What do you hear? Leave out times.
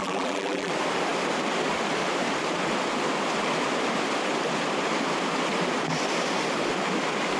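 Shallow creek water rushing steadily over stones and riffles, close to the water.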